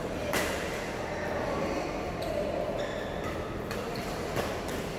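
Badminton rackets striking a shuttlecock in a rally, a series of sharp cracks, the loudest about half a second in, over the steady hubbub of a busy badminton hall.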